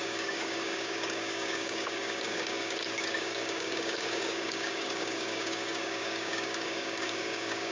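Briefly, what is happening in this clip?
Hand tools clicking and clinking against steel bolts and the metal cart frame as nylon insert nuts are tightened down.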